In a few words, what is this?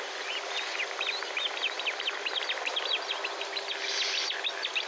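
bird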